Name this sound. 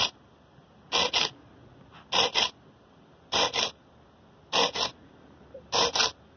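servo motor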